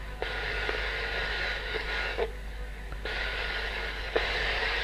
Hatfield Street
Listen to this, while you are walking to somewhere nice.
United Kingdom, European Union, 16 May 2010